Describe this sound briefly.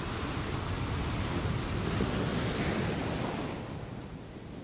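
Ocean surf.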